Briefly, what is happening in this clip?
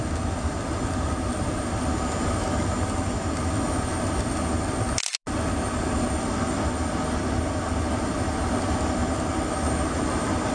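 Let 410's twin turboprop engines running steadily as the aircraft taxis, a loud low drone with a thin high turbine whine over it, heard close to the engine.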